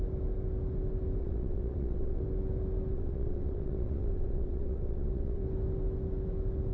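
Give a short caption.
Lamborghini Urus's twin-turbo V8 with a Novitec exhaust, pulling flat out in seventh gear at over 315 km/h, still gaining speed slowly near its top speed. Heard from inside the cabin as one steady engine tone over a dense, unchanging rush of noise.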